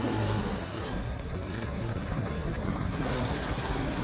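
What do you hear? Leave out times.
Steady rushing air noise.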